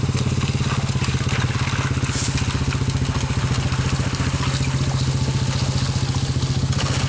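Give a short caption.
ATV engine running steadily at low speed as the quad wades through shallow muddy water, with water sloshing around it.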